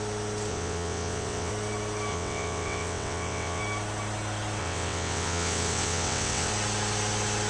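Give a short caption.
Heavy machinery engine running steadily at a constant speed: an even low hum with faint higher machinery noise over it.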